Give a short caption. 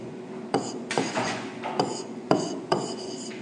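Stylus tapping and sliding on the glass face of an interactive touchscreen display during handwriting.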